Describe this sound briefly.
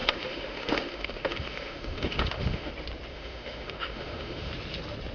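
Mountain bike ridden fast over rock slabs, gravel and dirt trail: tyres crunching and the frame and chain rattling, with many sharp knocks from hits on the rough ground.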